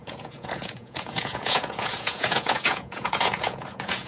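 A paper receipt and its envelope being handled, rustling and crinkling in irregular crackles.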